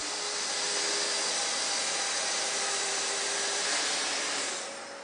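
Festool plunge-cut track saw cutting a panel to length along its guide rail: a steady whirring hiss of motor and blade that winds down in the last second or so.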